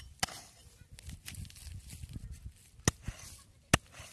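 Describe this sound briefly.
A hoe chopping into dry, clumpy soil.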